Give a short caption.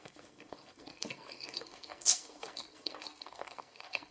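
Close-miked chewing and mouth sounds of a person eating spicy stir-fried seafood noodles.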